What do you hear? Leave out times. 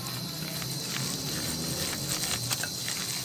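A hand squishing and kneading a wet ground chana dal and spice mixture in a glass bowl, making soft, irregular squelches and light ticks, over a steady background hum.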